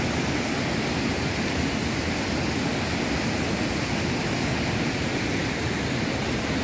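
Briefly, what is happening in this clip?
Štrbački buk, a wide tiered waterfall on the Una river, pouring over its falls: a steady, unbroken rush of falling water.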